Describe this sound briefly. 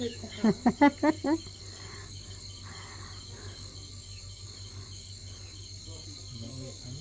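Steady, high-pitched chorus of insects running on without a break.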